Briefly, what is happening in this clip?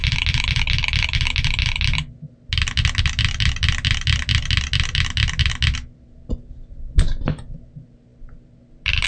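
Typing on a TG67 v3 mechanical keyboard with Gateron Smoothie linear switches and Cherry-profile dye-sub PBT keycaps.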